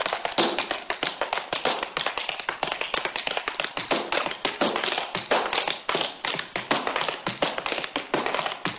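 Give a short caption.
Tap shoes' metal toe and heel plates striking a hard floor in fast rhythmic tap-dance patterns.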